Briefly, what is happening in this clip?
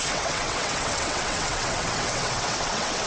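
Small woodland runoff stream trickling steadily.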